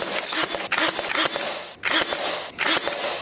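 Wood glue squeeze bottle sputtering as it is squeezed, air and glue spitting from the nozzle in crackly, clicking bursts. There are three bursts: a long one of about two seconds, then two short ones.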